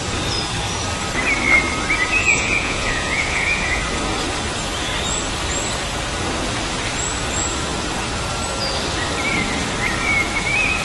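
Small songbirds singing: short twittering phrases about one and a half seconds in and again near the end, with scattered high chirps between them, over a low steady hiss.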